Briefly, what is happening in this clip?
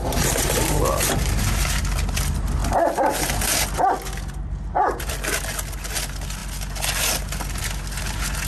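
Blue masking tape being peeled off a truck wheel and crumpled in the hands, a dense crackling and crinkling. A few short yelps stand out, with a steady low hum underneath.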